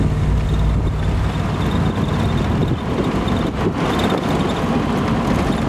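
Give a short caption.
A 1964 Corvette's 327 cubic-inch V8 pulling the car down the road under throttle through its Powerglide automatic, heard from the driver's seat.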